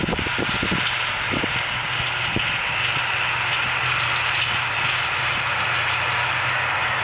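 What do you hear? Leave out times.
New Holland self-propelled forage harvester and the tractor running beside it with a silage trailer, heard as a steady engine drone.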